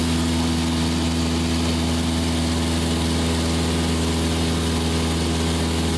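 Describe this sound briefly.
A Cessna's single piston engine and propeller droning steadily in flight, heard from inside the cabin, with an unchanging pitch.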